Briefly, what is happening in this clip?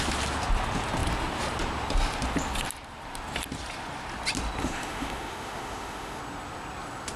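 Footsteps and husky claws on a wooden deck, with scattered sharp knocks.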